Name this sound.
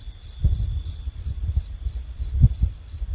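cricket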